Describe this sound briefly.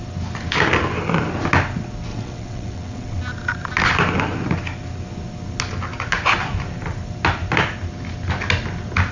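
Cats batting the balls around plastic ball-track toys.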